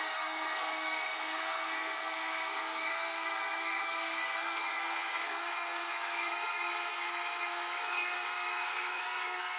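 The surface planer of a combination planer-thicknesser running steadily with a constant whine, planing wood fed across its bed.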